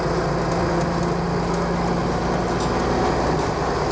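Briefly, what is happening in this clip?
A Dennis Trident double-decker bus's engine and drivetrain heard from inside the passenger saloon while under way.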